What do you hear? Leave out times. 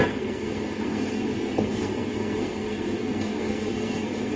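Steady low hum of background noise, with a single sharp knock shortly after it begins.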